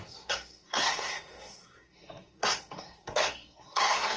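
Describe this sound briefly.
A utensil clinking and scraping against the sides of a large metal roasting pan as pasta is stirred and tossed. It comes as irregular knocks and short scrapes.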